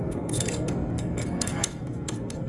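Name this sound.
chicken skin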